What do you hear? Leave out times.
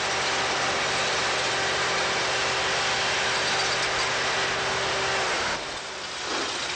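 Liebherr R964 demolition excavator's diesel engine running hard under load, with concrete and rubble crunching and crashing down as its demolition tool tears into the building.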